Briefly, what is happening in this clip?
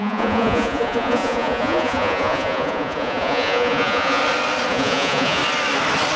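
Rally car engine at high revs passing close at speed, with heavy tyre and road noise.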